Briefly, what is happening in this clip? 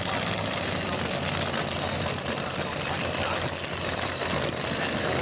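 Supercharged funny car engines running steadily and loudly at low speed, without a launch or full-throttle run.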